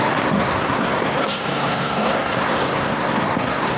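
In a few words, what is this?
rain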